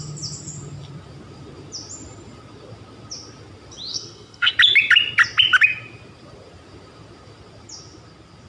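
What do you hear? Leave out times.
Nok dok taeng songbird calling from its cage.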